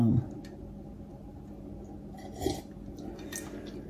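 A short vocal sound at the very start, then quiet with a few faint clinks of a metal spoon stirring coffee in a ceramic mug.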